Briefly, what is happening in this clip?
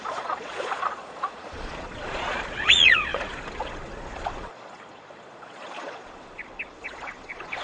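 Birds and frogs calling: squawks, chirps and runs of quick repeated calls over a light outdoor hiss.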